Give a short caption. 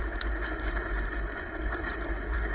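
Wind buffeting the microphone of a camera riding along on a bicycle, a steady low rumble mixed with the hiss of tyres rolling on pavement. Small clicks and rattles come through now and then.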